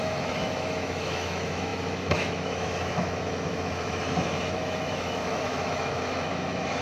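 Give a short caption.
Doosan crawler excavator running and working: a steady diesel engine note with hydraulic whine, broken by scattered clanks and knocks of the machine.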